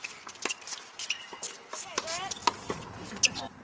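Tennis balls being struck by rackets and bouncing on the court: a string of sharp, irregular pops. A brief squeak sweeps up and down in pitch about two seconds in.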